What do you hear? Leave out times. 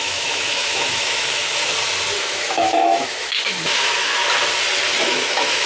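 Raw rice frying in hot oil with whole spices in a pot.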